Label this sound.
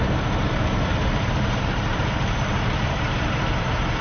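truck engine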